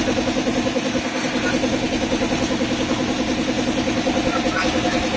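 A motor running steadily with a fast, even pulse.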